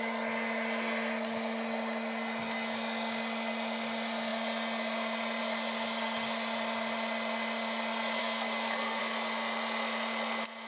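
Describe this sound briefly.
Hot-air popcorn popper running as a coffee roaster, beans tumbling in its chamber: a steady motor hum with rushing air, and a few faint clicks.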